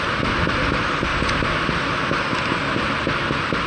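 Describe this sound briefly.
Marker pen knocking and tapping on a whiteboard while characters are written.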